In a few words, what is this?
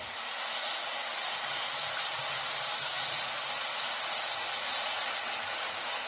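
faucet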